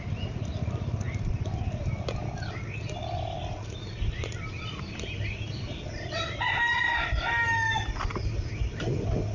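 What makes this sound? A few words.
rooster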